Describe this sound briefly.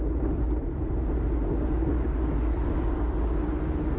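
Steady wind buffeting and road rumble on a bike-mounted camera's microphone as a road bike rolls along a highway shoulder.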